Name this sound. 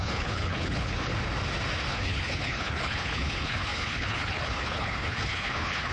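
jet engine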